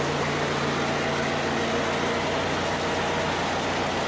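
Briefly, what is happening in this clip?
1925 Ford Model T truck's four-cylinder flathead engine idling steadily.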